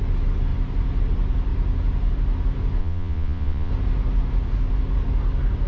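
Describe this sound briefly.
Interior sound of a double-decker bus from the upper deck: a steady engine drone and road rumble as the bus drives.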